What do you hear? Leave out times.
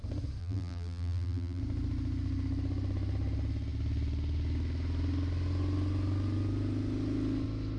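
Motorcycle engine running under way, heard from the bike's onboard camera, its note swelling and easing with the throttle and breaking briefly a few times.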